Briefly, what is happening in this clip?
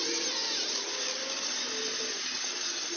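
Handheld electric power tool with an abrasive cutting wheel grinding through the steel barrel of an AR-15 rifle, throwing sparks: a steady, loud, high grinding hiss.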